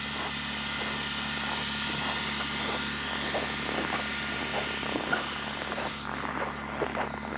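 Vehicle engine running with a steady low hum, heard from inside the cab, with an even road-noise hiss and scattered small knocks and rattles that come more often near the end.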